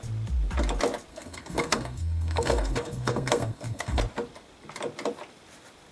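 Electric sewing machine stitching a denim jeans hem slowly in short runs, starting and stopping, with the needle ticking rapidly through the folded fabric. It falls quiet about four and a half seconds in.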